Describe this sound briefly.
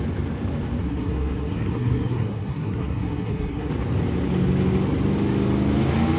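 Supercharged engine of a modified 4x4 pulling truck working under load as it pulls a weight-transfer sled.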